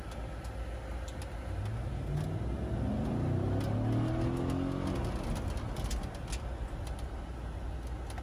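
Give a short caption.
GMC Yukon Denali's V8 engine heard from inside the cabin while driving, over steady road and wind rumble.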